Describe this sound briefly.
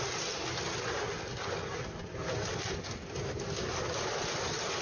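Hitachi excavator demolishing a timber building: the machine's engine and hydraulics make a steady hum under a continuous crackle and clatter of wood splintering and debris falling.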